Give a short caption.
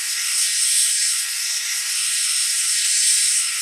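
Grizzly wood lathe's motor whining as it spins up, the pitch rising.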